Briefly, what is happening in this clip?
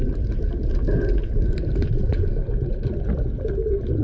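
Muffled underwater noise picked up through a camera's waterproof housing: a steady low rumble of water moving past.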